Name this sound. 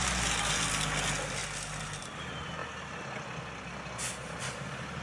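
truck engine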